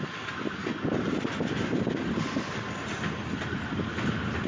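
Covered hopper cars of a freight train rolling past, their steel wheels clicking over the rail joints again and again.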